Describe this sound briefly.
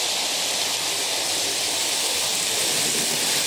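OO gauge model trains running past close by.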